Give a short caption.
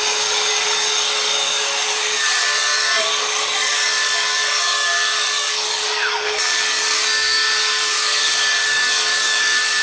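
Cordless track saw cutting a sheet of 9mm MDF along its guide rail. After near silence.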